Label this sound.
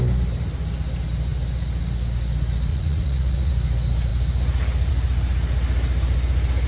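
4WD engine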